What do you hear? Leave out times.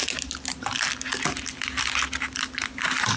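Clear plastic toy packaging crinkling and rustling in the hands, with many small sharp clicks and taps as the package is handled and set down on a tabletop.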